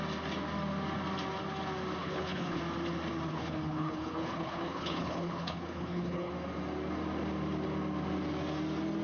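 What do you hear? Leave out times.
Claas Jaguar 870 self-propelled forage harvester running at work, chopping grass for silage and blowing it into a trailer, together with the tractor pulling that trailer alongside: a loud, steady engine drone with several tones that waver slightly in pitch.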